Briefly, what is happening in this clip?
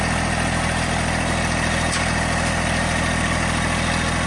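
Massey Ferguson GC1723E compact tractor's three-cylinder diesel engine running steadily at a constant speed, heard from the driver's seat while the front loader is working.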